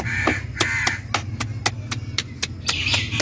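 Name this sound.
dough slapping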